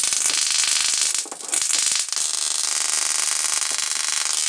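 High-voltage sparks from an ignition coil pack arcing at a probe tip onto a foil-wrapped CD-spindle capacitor, charging it: a continuous buzzing crackle that drops out briefly a few times.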